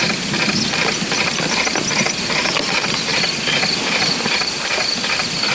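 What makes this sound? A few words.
horse hooves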